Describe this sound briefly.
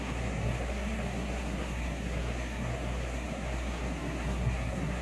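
Steady low hum with an even hiss, unchanging throughout, with no distinct sounds over it: the background noise of the broadcast's audio feed.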